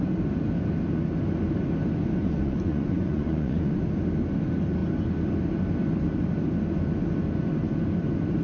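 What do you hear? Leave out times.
Steady cabin drone of a Boeing 737-800 in flight, heard from inside the cabin: its CFM56-7B turbofan engines and the rushing airflow make an even low rumble, with a faint steady high whine above it.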